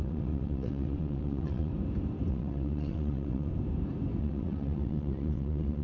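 Steady cabin noise of an Airbus A320 in flight: a deep, even drone of engine and airflow heard through the fuselage.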